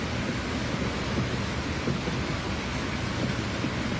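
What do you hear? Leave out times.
A dense barrage of aerial firework shells launching and bursting together, merging into a steady rumble with no single bang standing out.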